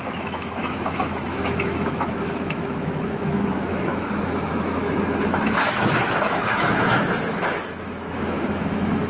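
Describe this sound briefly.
Tata Hitachi crawler excavator's diesel engine running steadily under hydraulic load, with several loud clatters and bangs of rock as the bucket dumps boulders into a steel tipper bed and digs into a pile of broken quarry stone.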